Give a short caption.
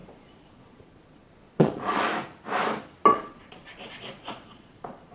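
A wooden straightedge scraping and knocking across soft clay and the rim of a plaster tile mold, striking off the excess clay.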